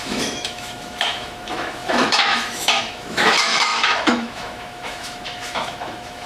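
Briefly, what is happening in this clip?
Irregular metallic clicks and clatter of a compression tester being handled: the gauge and its hose fitting knocking about as the hose is worked into a spark plug hole on the cylinder head, between cylinder readings.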